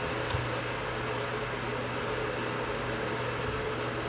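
Steady background hum and hiss of room noise picked up by a desk microphone, with a single keyboard click about a third of half a second in.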